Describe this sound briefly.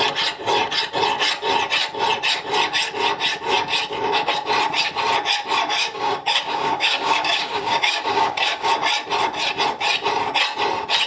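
Medium-coarse steel file rasping across the steel cheek of an axe head, taking the cheek down to a flatter profile near the edge.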